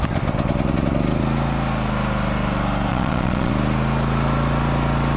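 Champion 100520 inverter generator's engine just started with the choke on. It fires unevenly for about a second and a half, then settles into a steady run.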